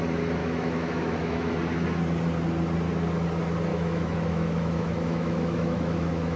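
A 15-kilowatt electric shop heater and the inverter feeding it, running under a heavy surge load: a steady hum with a strong low tone under fan noise.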